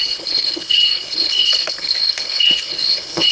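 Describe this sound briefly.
Night insects calling.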